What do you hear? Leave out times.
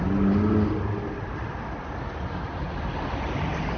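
Ferrari 488's twin-turbo V8 driving past at city speed, its steady engine note loudest as the car goes by and stepping down in pitch just after. The rush of other passing traffic runs underneath.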